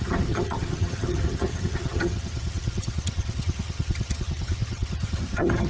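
Small plastic clicks and scraping from hands working behind a car headlamp while fitting a new headlight bulb, over a low rumble. The clicks come in the first half and again near the end.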